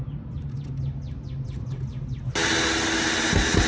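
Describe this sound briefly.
A cordless drill-driver driving a screw through a steel door hinge into a wooden board.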